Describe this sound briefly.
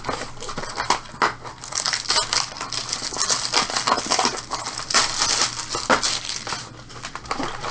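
Clear plastic shrink wrap being torn and peeled off sealed trading-card boxes, crinkling irregularly with sharp snaps now and then.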